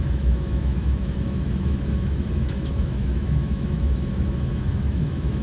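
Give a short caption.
Cabin noise of a jet airliner taxiing after landing: a steady low rumble with a faint steady hum over it.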